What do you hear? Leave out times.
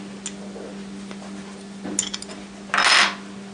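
Small metal clicks and clinks as an Allen wrench turns the screw of a wheel puller drawing a drive wheel off an American Flyer steam locomotive's axle; a handful of separate clicks.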